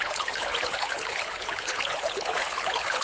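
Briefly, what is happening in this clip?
Small stream of water pouring from an inlet into a koi pond, a steady trickle and splash on the pond surface.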